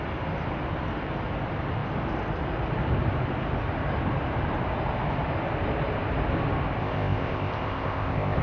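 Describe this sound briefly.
Steady jet noise from an Airbus A350-900's Rolls-Royce Trent XWB turbofans as the airliner descends on final approach and touches down, heard as a continuous low roar that grows a little stronger in the later part.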